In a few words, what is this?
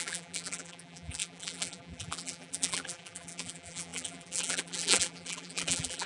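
plastic bag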